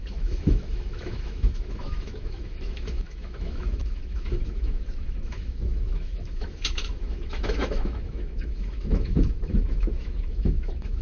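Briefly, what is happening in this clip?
Low, steady rumble inside a small sailboat's cabin, with scattered knocks and bumps as a person climbs the companionway steps.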